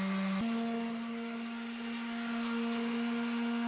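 Random orbital sander running steadily as it is worked over rusty paint on a car's wheel arch, a loud, even motor hum. Its pitch steps up slightly about half a second in.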